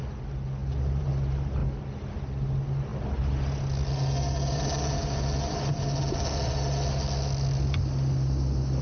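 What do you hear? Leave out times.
Outboard motor of a 150 Montauk skiff running steadily at cruising speed, a low drone, with the rush of wake and wind over the hull.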